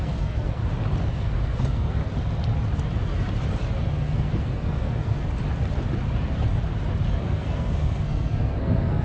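Wind buffeting the microphone with a steady low rumble, over the wash of choppy sea water around a small boat at sea.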